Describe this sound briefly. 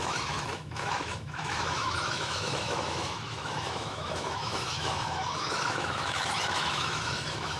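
Remote-controlled car's electric drive whirring and its tyres rolling on stone paving, rising and falling as it speeds up and slows.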